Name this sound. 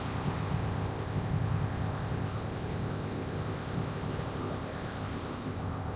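truck engine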